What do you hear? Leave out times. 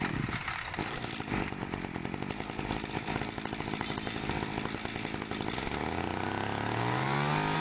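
Kawasaki 24 cc two-stroke brush cutter engine running on test.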